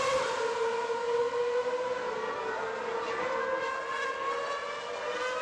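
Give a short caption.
Formula 1 cars' 2.4-litre V8 engines screaming at high revs on the circuit, several heard at once, their pitch sliding down and up as they brake, change gear and pass.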